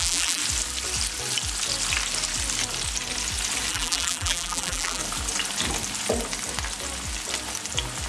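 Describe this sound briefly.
Chicken pieces deep-frying in hot oil, the sizzle slowly dying down after the burner is turned off, while a wire skimmer and spatula scrape and clink in the pan as the pieces are scooped out.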